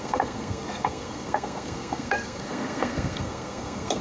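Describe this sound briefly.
Irregular light metallic clicks and taps as steel brake pads and their wire spring clips are worked into a rear disc brake caliper by hand.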